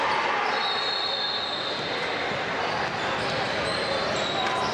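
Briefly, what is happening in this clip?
Basketball dribbled and bouncing on a hardwood gym floor, amid a steady mix of shouting players and spectators that echoes around the large hall.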